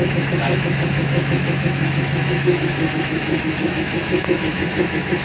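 Diesel engine of a DEMU train idling, heard inside the driving cab: a steady low hum with a quick, even throb.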